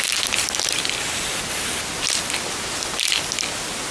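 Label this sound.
aerosol spray can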